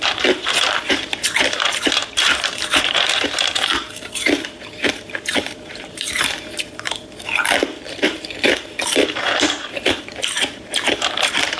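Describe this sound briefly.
Hard ice cubes being bitten and crunched between the teeth, close to the microphone.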